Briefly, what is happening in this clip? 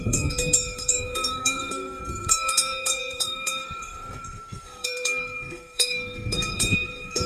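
Cowbells on grazing cows clanking and ringing as the animals walk.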